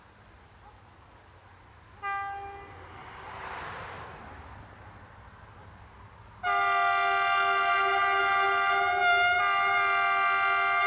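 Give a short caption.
Locomotive horn sounding a chord of several tones.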